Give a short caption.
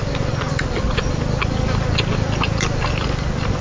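Close-up eating sounds: biting and chewing grilled chicken drumstick meat.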